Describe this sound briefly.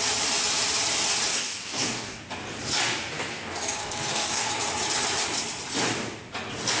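Fully automatic chain link fence machine running.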